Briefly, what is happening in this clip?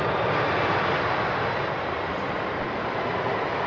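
Airbus A380's jet engines during the landing roll.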